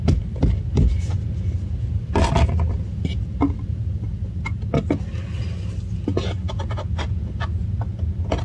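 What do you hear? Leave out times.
A spatula tamping cornstarch down hard inside its cardboard box.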